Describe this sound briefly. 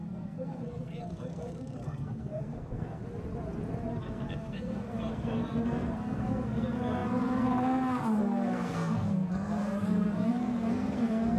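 Several autocross cars racing on a dirt track, engines revving up and falling back as the drivers throttle and lift through the corners.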